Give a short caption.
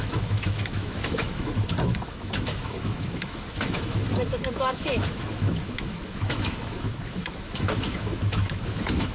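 Swan pedal boat under way: the paddle wheel churns the water with a low, pulsing rumble, and the pedal drive knocks and clicks irregularly, with wind on the microphone.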